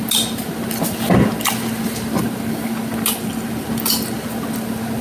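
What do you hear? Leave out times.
Fork and knife clinking and scraping on a ceramic dinner plate at irregular intervals, with a few louder knocks, over a steady low hum.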